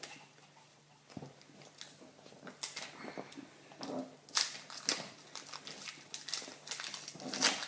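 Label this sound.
foil wrapper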